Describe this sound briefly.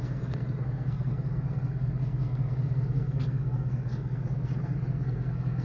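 Car driving over a bumpy road, heard from inside the cabin: a steady low engine and road hum with a few faint knocks and rattles from the bouncing.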